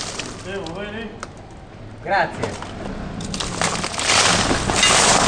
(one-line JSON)
{"title": "Perugia, Italy - falling debris", "date": "2014-05-23 14:00:00", "description": "work in progress in the street, small debris falling down from a wall. people walking and street ambience", "latitude": "43.11", "longitude": "12.38", "altitude": "448", "timezone": "Europe/Rome"}